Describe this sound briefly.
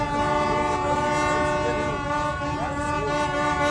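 Several ships' horns sounding at once at different pitches, held long and overlapping, with some stopping and starting again: celebratory horn blasts as the blocked canal reopens.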